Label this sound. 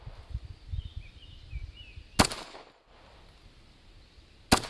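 pistol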